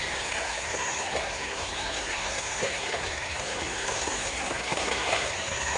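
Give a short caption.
River water flowing steadily.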